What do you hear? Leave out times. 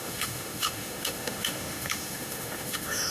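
A person chewing and smacking their lips while eating grilled tire track eel by hand, with many short, irregular clicks and smacks.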